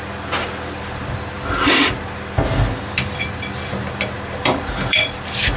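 Hands handling a steel workpiece held in a lathe that is not cutting: a soft rubbing swish about two seconds in, then a few light knocks and a sharp metallic clink just after five seconds, over a faint steady hum.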